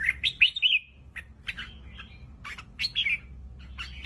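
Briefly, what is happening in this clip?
Red-whiskered bulbul calling.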